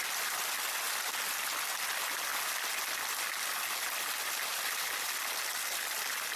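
Water from a Victorian cast-iron fountain falling and splashing steadily into its large basin: a constant hiss of falling water with fine splashes.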